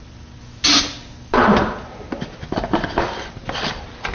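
Two short hissing squirts of starting fluid from an aerosol can into a potato cannon's clear combustion chamber, about a second in and half a second later. These are followed by faint knocks and rubbing as a tennis ball is pushed into the chamber's open end.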